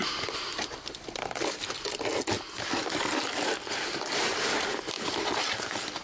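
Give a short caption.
A key's tip sawing and scraping through the tape seal on a cardboard box, making irregular crackling and scraping with many small clicks.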